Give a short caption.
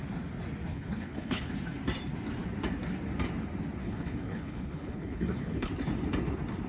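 GWR 2884-class 2-8-0 steam locomotive 3802 pulling away from a standstill.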